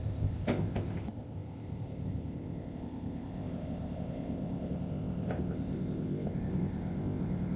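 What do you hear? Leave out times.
Komatsu PC350LC hydraulic excavator digging: its diesel engine runs steadily under load, the engine note dropping and rising again as the hydraulics work the boom and bucket.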